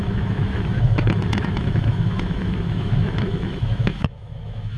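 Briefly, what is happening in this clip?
Wind buffeting a GoPro's microphone on a moving boat.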